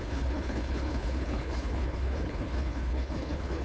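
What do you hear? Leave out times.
A train passing close by at speed.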